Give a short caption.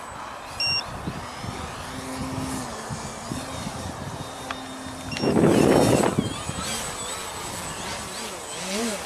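Electric motor and propeller of a foam aerobatic RC plane.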